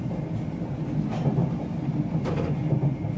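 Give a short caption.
Interior running noise of an InterCity 225 passenger coach at speed: a steady low rumble of wheels on rail with a faint steady high whine.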